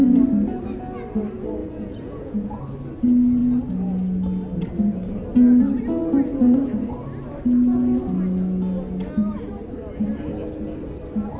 Girl Busker, Worcester, UK - Girl Busker
An unknown girl busker on the High Street, a popular spot for street artists. MixPre 6 II 2 x Sennheiser MKH 8020s + Rode NTG3